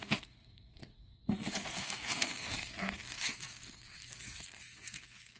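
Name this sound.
bubble wrap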